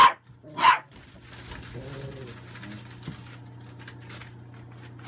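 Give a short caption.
American Staffordshire bully puppies play-fighting.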